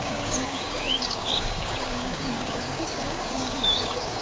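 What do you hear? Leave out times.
Small birds singing in the countryside: short chirps and whistles scattered throughout.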